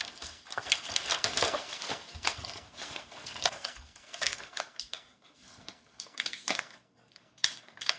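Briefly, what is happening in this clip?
Plastic and cardboard toy packaging being handled and crinkled: irregular crackles, rustles and light taps.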